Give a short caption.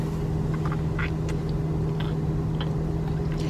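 Steady low hum of an idling car, heard inside the cabin, with faint scattered clicks and smacks of a liquid lipstick wand working on the lips.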